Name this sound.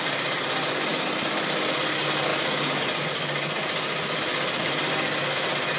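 machine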